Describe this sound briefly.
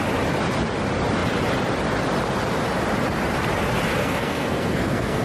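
Sea surf breaking and washing up on a sandy beach, a continuous rushing that swells and eases with the waves.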